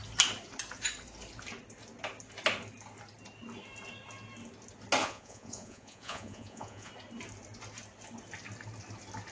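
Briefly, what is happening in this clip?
A liquid is poured into a thin curry gravy in an aluminium kadhai and stirred with a metal spoon, with a few sharp clinks of spoon on pan.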